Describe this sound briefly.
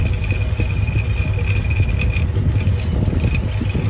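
Shrimp boat's Caterpillar diesel engine running steadily with a low purr.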